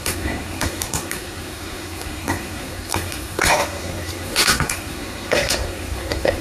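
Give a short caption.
Sheets of a scrapbook paper pad being flipped through by hand.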